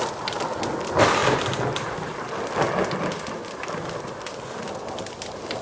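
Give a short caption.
Heavy rain falling steadily, with thunder rumbling and swelling a few times.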